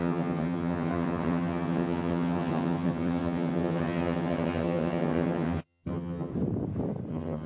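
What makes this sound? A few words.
city ambience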